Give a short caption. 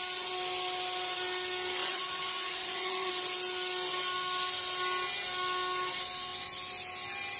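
CNC router spindle milling an aluminium panel: several steady high-pitched tones from the spindle and cutter over a loud, steady hiss.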